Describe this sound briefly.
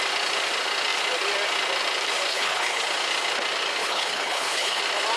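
Fire engine running steadily at the scene, a constant engine and pump noise.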